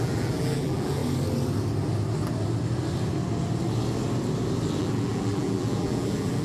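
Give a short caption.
A field of USRA limited modified dirt-track race cars with V8 engines running around the track, their engines blending into one loud, steady drone.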